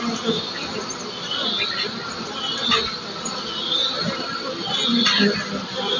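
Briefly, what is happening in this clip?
Honeybees buzzing faintly as they fly in and out of the entrance of a log hive.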